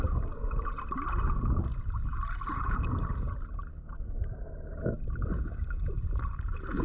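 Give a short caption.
Muffled water gurgling and sloshing close to the microphone, in an unbroken wash with irregular surges.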